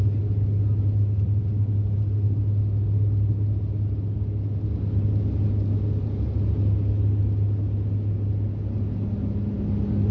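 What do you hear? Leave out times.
Cabin noise of a De Havilland Q400's Pratt & Whitney PW150A turboprops at takeoff power during the takeoff roll: a loud, steady low propeller drone with rumble.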